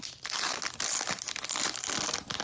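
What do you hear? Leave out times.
A crimped foil wrapper on a Topps baseball card pack is torn open and crinkled by hand.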